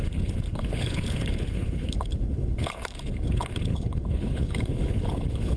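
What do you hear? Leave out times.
Wind buffeting a GoPro camera's microphone as a Rocky Mountain mountain bike speeds downhill on a dusty dirt trail, mixed with the rumble of knobby tyres on loose dirt.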